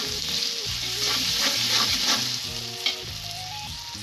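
Spiced diced potatoes sizzling in hot oil in a metal kadai while a metal spatula stirs them, scraping against the pan several times. The stirring stops about three seconds in, leaving the sizzle alone and a little quieter.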